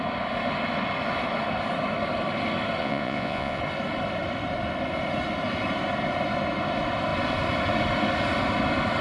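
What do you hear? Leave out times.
New Holland T8 320 tractor's six-cylinder diesel engine running steadily under load while pulling a plough through soil. It grows gradually louder as the tractor comes closer.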